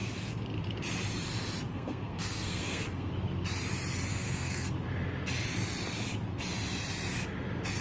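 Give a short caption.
Rust-Oleum gloss clear aerosol can spraying in passes.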